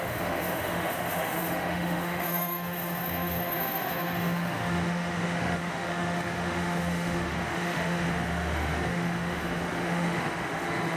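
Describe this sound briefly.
TTC Toronto Rocket subway train pulling into an underground station platform. A steady rumble runs under on-and-off high-pitched squeals during the first two-thirds, and a steady low hum grows as the train slows alongside the platform.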